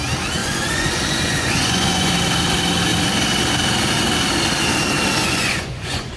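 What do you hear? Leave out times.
Cordless power drill driving a screw.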